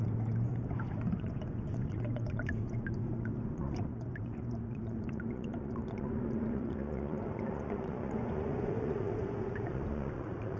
Matheson Hammock County Park, Old Cutler Road, Miami, FL, USA - Falling Tide
October Bayside. Water flowing from pipe during falling tide. Clicking sounds produced by Mangrove Crabs. Cars on nearby road, dog barking in distance.
23 October 2014, 14:52